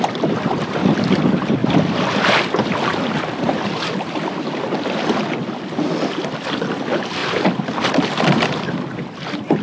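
Sea water sloshing and splashing along the side of a kayak, with wind buffeting the microphone; a few sharper splashes stand out, the loudest near the end.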